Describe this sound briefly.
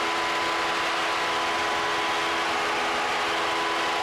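Cessna 172's piston engine and propeller running at high power in the climb just after takeoff, a loud, steady drone heard from inside the cabin.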